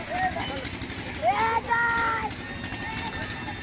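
Young people's voices calling out over steady background noise, with one long, loud held shout about one and a half seconds in.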